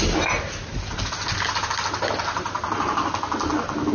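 Two guinea pigs scuffling in a cage as one lunges at the other in a dominance attack: a loud thump at the start, then steady rustling with a fast, fine rattle.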